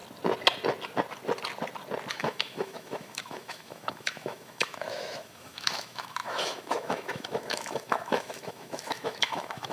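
A person chewing and biting food close to a clip-on microphone, crunching fresh lettuce and green chili, with many sharp, irregular wet mouth clicks.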